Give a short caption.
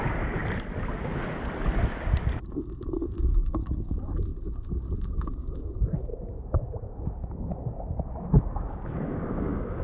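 Sea water sloshing and splashing against a camera held at the surface by a swimmer, with wind on the microphone.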